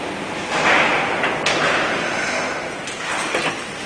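1951 Hütter freight elevator arriving at the floor: a rush of mechanical noise about a second in that ends in a sharp click, then a few knocks and clatters near the end as the hinged shaft door is opened.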